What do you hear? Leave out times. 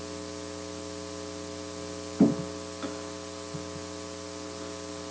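Steady electrical mains hum made of several held tones, with a few short soft clicks and knocks scattered through it.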